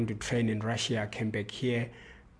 We are sitting with Cont in his little office, stuffed with books, papers and all kinds of archival documents. Cont airs his frustration about an utter lack of archival documentation on Zimbabwe’s history since independence…
Cont Mhlanga is a playwright and the founding director of Amakhosi Cultural Centre in Bulawayo. In the interview Cont also describes how Amakhosi Cultural Centre is and has been responding to the challenges of this environment with educational projects and theatre for the people.
Bulawayo, Zimbabwe